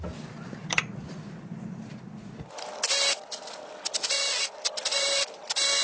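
Milwaukee cordless electric ratchet running in about five short bursts from about three seconds in, spinning out pre-loosened water pump bolts on a GM 3.6L V6. Before that, light handling and a single click.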